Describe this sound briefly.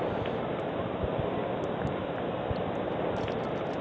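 Strat-O-Matic player cards being handled and laid on the cardboard game board: faint rustling and a few light taps over a steady low hiss.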